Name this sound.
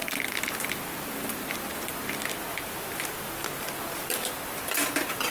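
handling noise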